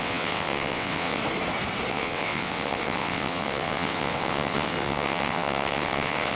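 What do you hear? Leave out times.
Electric freight container train with container flat wagons passing at speed, its wheels running over the rails.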